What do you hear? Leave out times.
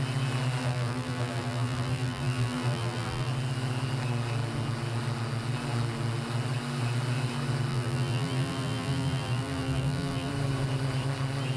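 Align M480 quadcopter's electric motors and propellers humming steadily, heard through the camera mounted on the craft during low-level flight.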